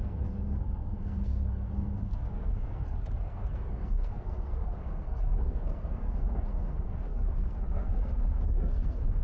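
Elizabeth line Class 345 train running, heard from inside the carriage as a steady low rumble with light clicks. A faint hum in it stops about two seconds in.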